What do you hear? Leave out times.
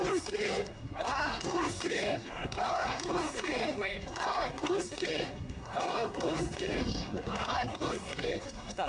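A large crowd of protesters shouting together in a dense mass of voices.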